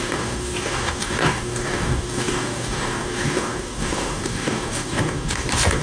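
Footsteps walking along a carpeted hallway over a faint steady hum, with scattered soft knocks; a sharper knock about one and a half seconds in, and another near the end as a door is reached and handled.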